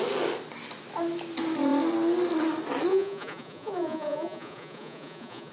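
A baby babbling: a short breathy burst at the start, then a long held vocal sound and, about three and a half seconds in, a short swooping call.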